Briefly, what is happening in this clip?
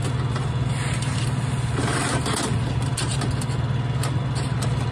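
A steady low rumble, with a few sharp clicks and brief rustles of small items being handled.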